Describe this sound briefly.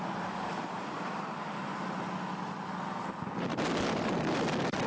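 Car cruising at highway speed, heard from the cabin as a steady engine and road hum.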